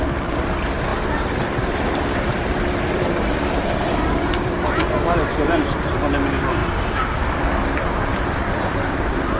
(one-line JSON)
{"title": "Nea Fokea, Chalkidiki, Greece - wharf", "date": "2014-08-05 20:39:00", "description": "Wharf (Nea Fokea Chalkidiki)", "latitude": "40.13", "longitude": "23.40", "altitude": "4", "timezone": "Europe/Athens"}